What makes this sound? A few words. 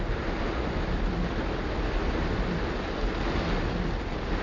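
rain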